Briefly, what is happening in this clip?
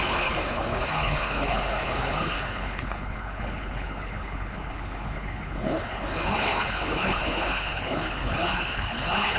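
Chainsaw engine revving up and down again and again as it cuts.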